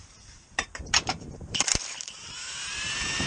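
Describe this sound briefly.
Impact wrench running on bolts in the car's metal bumper reinforcement bar.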